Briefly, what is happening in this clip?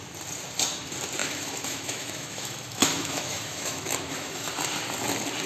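Plastic wrapping rustling and crinkling as it is handled and pulled open by hand, with irregular sharper crackles.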